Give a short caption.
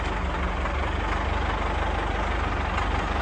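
A wheel loader's diesel engine running steadily under load while its bucket pushes down a masonry wall.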